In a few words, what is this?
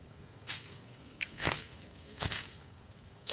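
rustling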